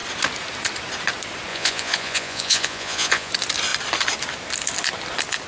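Shell of a hard-boiled egg being peeled by hand: many small, sharp cracks and clicks at an irregular pace, with bits of shell dropping onto a plastic bag.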